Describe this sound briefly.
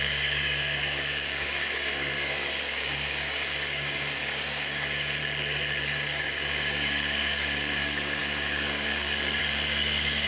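Random orbital polisher switched on and running steadily, wet sanding a plastic headlight lens with 3000-grit sandpaper on a water-holding pad.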